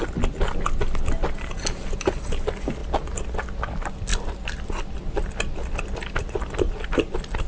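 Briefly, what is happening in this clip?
Close-miked chewing and mouth sounds of someone eating rice with kimchi stew, a steady run of short clicks.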